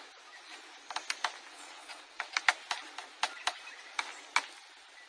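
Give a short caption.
Irregular sharp clicks and taps of a small hand tool and plastic fittings against a PVC irrigation pipe, about fifteen in all.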